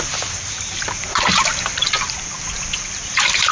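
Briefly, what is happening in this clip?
A wooden paddle dipping and stirring in river water beside a wooden canoe.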